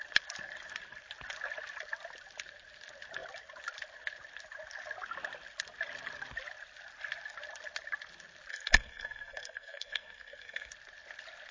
Bundeena, NSW, Australia - (Spring) Inside Bundeena Bay At Night
A similar yet quite different soundscape to the one I had recorded earlier in the day. This one was recorded at high tide with very few people around, the one had midday was recorded at low tide with Bundeena very busy, especially since it is the school holidays at the moment.